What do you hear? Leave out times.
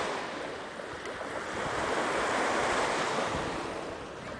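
Small lake waves breaking and washing up on the shore.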